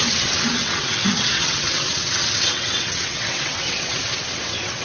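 Steady hiss of water spraying from a garden hose and splashing.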